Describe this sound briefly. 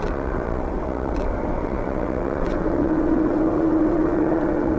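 Boeing 777-300ER's GE90 turbofan engines running.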